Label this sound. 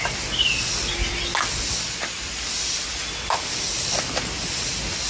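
birds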